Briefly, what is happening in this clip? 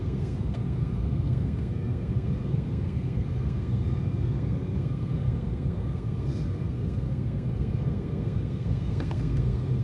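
Steady low roar inside the cabin of an Embraer E190 airliner descending to land: turbofan engine and airflow noise, with a faint high steady whine over it.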